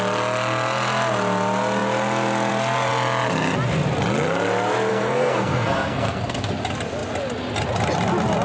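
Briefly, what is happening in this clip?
Freestyle mud truck's engine revving hard, its pitch climbing and dropping over and over as the throttle is worked, with short lifts off the throttle between runs.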